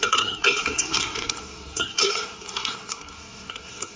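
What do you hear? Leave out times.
Ice cubes dropped one at a time into a stainless-steel water bottle, each clinking against the metal.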